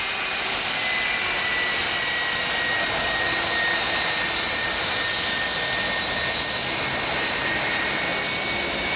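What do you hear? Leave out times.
American Airlines Boeing 757's twin turbofan engines running at taxi power as the jet rolls slowly past.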